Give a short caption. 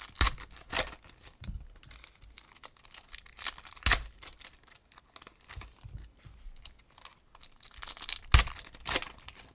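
Foil trading-card packs being torn open and crinkled by hand, in irregular rips, with a few sharp taps as cards are set down on a stack on the table.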